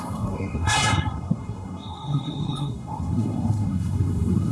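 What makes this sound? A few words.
vehicle horn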